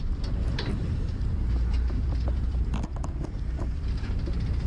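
Steady low rumble of a fishing boat's idling engine, with wind buffeting the microphone. A few small clicks of fishing tackle being handled come about three seconds in.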